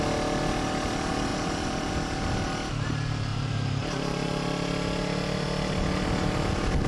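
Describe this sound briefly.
Kawasaki Ninja 250's parallel-twin engine running steadily while the bike is ridden along a winding road, with rushing wind noise on the microphone.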